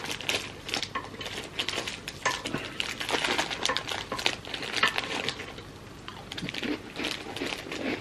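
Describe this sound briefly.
A snack packet crinkling and rustling as it is handled, with many small irregular clicks and taps.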